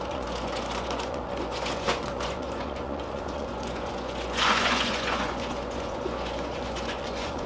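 Water poured from a plastic fish bag through a mesh net into a plastic bucket, with the bag crinkling and crackling in the hands. A louder rush of noise comes about four and a half seconds in.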